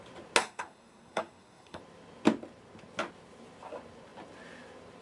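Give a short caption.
Screwdriver tip clicking and knocking against the hard plastic trim and case of a Miele S8 cylinder vacuum cleaner as the trim's clips are levered into their holes: about eight sharp, irregularly spaced clicks.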